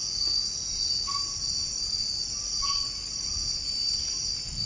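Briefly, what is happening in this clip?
Nocturnal insect chorus: crickets trilling in several steady high-pitched bands.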